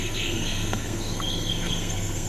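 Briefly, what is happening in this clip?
Forest ambience.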